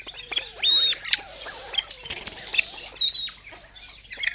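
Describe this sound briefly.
Golden pheasants giving many short, high-pitched chirps and squeaks.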